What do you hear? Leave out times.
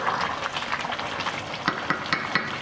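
Young jackfruit bubbling in broth in a metal pot while a spoon stirs it, with scraping and occasional knocks of the utensil against the pot.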